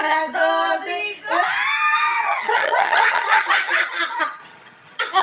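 Women shrieking and laughing together, with one high, drawn-out scream about two seconds in, as a player's face is pushed into a tray of flour.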